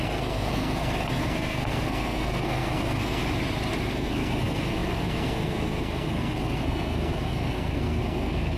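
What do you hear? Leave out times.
Ride-on miniature railway train running steadily along its track, heard from a passenger car: a continuous, even rumble of the moving train.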